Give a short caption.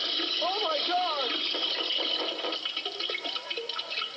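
A long, steady stream of liquid splashing: a comically prolonged pee.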